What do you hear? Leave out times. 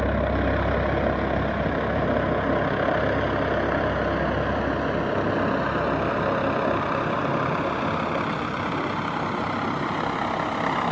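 Airbus H145 helicopter approaching to land and descending overhead: continuous rotor and turbine sound with a steady whine.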